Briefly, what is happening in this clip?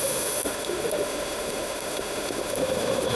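Scuba diver breathing through a regulator underwater.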